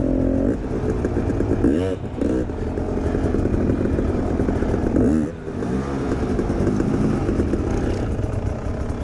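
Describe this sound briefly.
Off-road dirt bike engines running at low speed, revving up and down over and over as they work through rocks.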